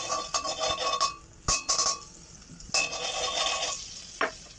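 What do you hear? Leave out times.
Butter sizzling in a hot metal kadai as it is rubbed around the pan, in uneven bursts of hissing and scraping, with a few sharp clinks.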